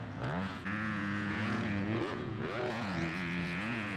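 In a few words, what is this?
motorcycle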